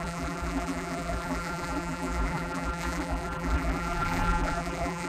Soundscapes > Urban
Where: Hervanta keskus What: Sound of a bus door closing Where: At a bus stop in the evening in a calm weather Method: Iphone 15 pro max voice recorder Purpose: Binary classification of sounds in an audio clip